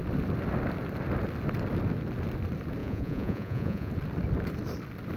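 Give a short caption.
Wind buffeting a phone's microphone outdoors in the rain: a low, rough rumble that swells and eases, with no distinct events.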